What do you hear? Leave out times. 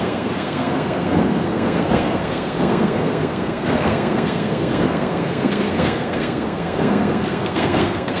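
Stamping-shop din: power presses punching steel strip into concealed-hinge parts, many sharp metallic strikes over a steady machinery rumble.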